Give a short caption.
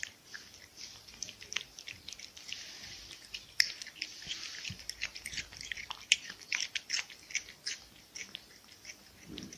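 A cat chewing soft food from a plate.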